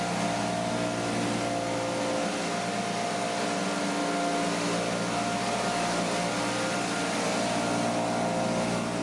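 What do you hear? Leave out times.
Backpack leaf blower's engine running steadily at high speed, blowing lift air under a homemade plywood hovercraft.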